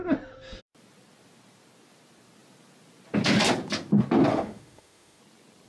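A cluster of several knocks and thumps in quick succession, lasting about a second and a half, with a faint hiss around it.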